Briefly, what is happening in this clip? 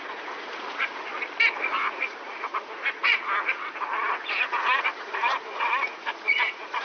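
Pygmy cormorants calling: a dense run of quick, overlapping calls from several birds.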